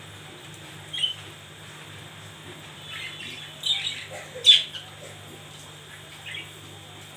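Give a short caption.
Budgerigars chirping and squawking in a cage.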